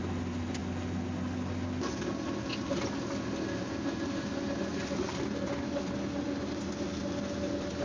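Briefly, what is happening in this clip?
Motor rickshaw's engine running steadily while driving along a road, with road noise from its open cabin.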